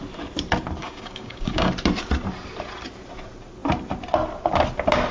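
Hard plastic clicks and knocks from the white plastic shell of a DJI Phantom 3 Standard remote controller being handled and fitted back together, with irregular taps and rubbing and a sharper knock near the end.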